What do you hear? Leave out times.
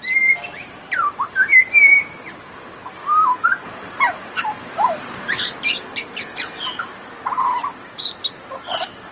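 Pied butcherbird singing: a long run of short, clear, fluting whistled notes that glide up and down, delivered in quick phrases with brief pauses between them.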